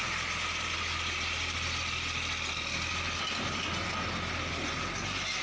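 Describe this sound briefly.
Heavy container truck's diesel engine running steadily at low speed, a deep hum with a thin steady whine over it.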